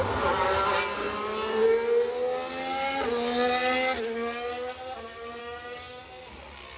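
A 2023 Formula 1 car's 1.6-litre turbocharged V6 hybrid engine accelerating past. The pitch climbs and drops back at several upshifts about a second apart, then fades as the car pulls away.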